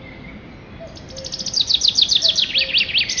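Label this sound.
bird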